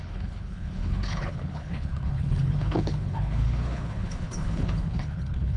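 Jeep Wrangler's engine running at low revs as it crawls slowly over rock ledges, a steady low rumble with a few short knocks from the tyres and chassis on rock.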